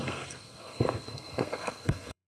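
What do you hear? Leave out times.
A car door being handled: a few knocks and clunks.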